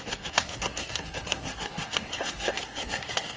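Plastic Paterson developing reel being ratcheted, its two halves twisted back and forth to wind 35mm film onto the spiral: a quick, uneven run of small clicks.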